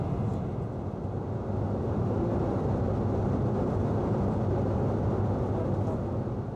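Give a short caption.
Inside a Turkish YHT high-speed train carriage.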